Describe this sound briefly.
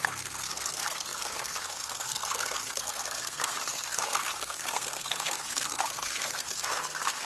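Water pouring from a pipe into a basin of rocks, splashing steadily, with a hand swishing through the water to rinse the rocks.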